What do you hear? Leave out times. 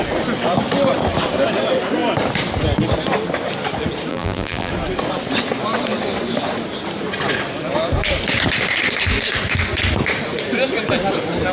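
Background voices with scattered sharp knocks of a basketball bouncing during a streetball game.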